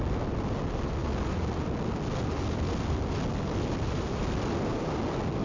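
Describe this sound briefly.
Steady rush of wind over the microphone of a Hero XPulse 200 motorcycle riding at a constant speed, with the single-cylinder engine's sound buried beneath it.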